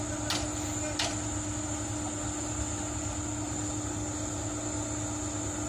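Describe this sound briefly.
Komatsu PC270 hydraulic excavator running steadily, a constant engine drone with a steady hum, as its bucket holds against a GRP pipe being fitted.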